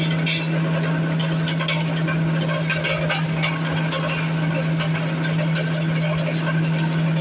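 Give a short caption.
Electric-motor-driven coconut husk pulverizer running steadily with a strong low hum as handfuls of coconut fibre are fed into its hopper and shredded, with scattered light ticks and crackles from the material.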